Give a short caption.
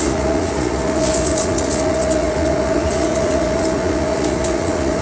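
Steady low machinery drone of the towboat, with a constant hum tone, and a few faint rattles of a seasoning shaker being shaken over the pan.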